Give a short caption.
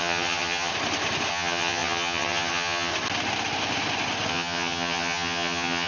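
Small tractor's engine running steadily while its front-mounted reaper cuts through standing wheat.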